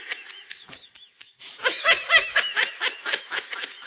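A man laughing heartily in quick, repeated hee-hee bursts. The laughter is strongest from about two seconds in and then tails off.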